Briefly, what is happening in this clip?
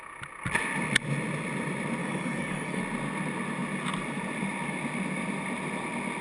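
Boat engine running with wind and water noise, in a few abruptly cut sections.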